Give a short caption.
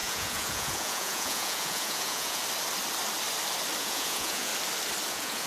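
Shallow stream running over rocks, a steady rushing of water.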